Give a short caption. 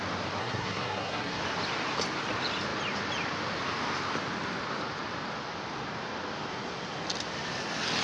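Road traffic going by: a steady hiss of tyres and engines.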